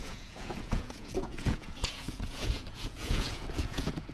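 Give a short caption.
Trash being dug through in a dumpster: irregular knocks, thuds and rustling as bags and boxes are shifted.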